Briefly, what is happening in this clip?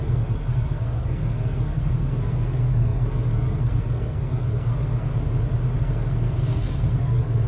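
Ford Triton 6.8-litre V10 of a 2003 motor home on an E-450 chassis idling steadily just after a cold start. It is heard from inside the cab as an even low rumble.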